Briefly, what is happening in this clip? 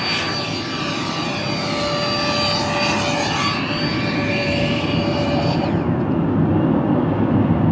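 Electric ducted fan of an 80mm RC F-86 jet spooling up with a high, rising whine, several times.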